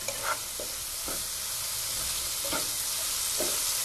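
Onion, tomato and ground-spice masala sizzling in oil in a nonstick kadai, with a spatula scraping through it a few times at uneven intervals. The spices are being fried down (kashano) before water goes in.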